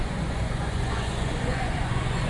Minquan Market, Changhua City - Walking in the market
Walking in the market, Traffic sound, A variety of vendors
19 January, 09:10